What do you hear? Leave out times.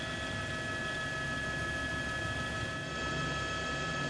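Steady helicopter engine and rotor noise: a constant high whine over a low rumble, unchanging throughout.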